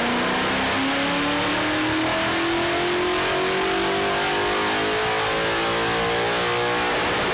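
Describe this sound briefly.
A Ford 5.0 Coyote V8 making a dyno pull on a chassis dyno.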